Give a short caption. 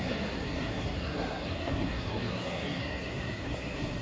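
Freight cars of a Florida East Coast Railway train rolling past: a steady rumble and clatter of steel wheels on rail, with a thin high wheel squeal now and then.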